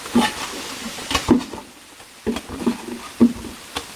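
Hand tools digging and scraping into wet gravel and mud, with irregular knocks and clatters of stones several times over.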